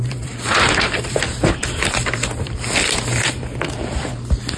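Paper rustling and crinkling as the pages of a magazine are handled and turned, in a few short bursts with light clicks between.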